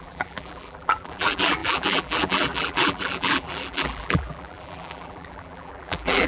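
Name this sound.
hand saw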